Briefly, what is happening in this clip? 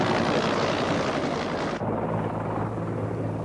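Helicopter passing overhead.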